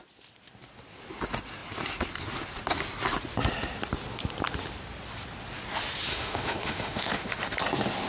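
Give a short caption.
Cardboard shipping box being pulled and torn open by hand: irregular ripping and scraping of cardboard and tape in uneven bursts.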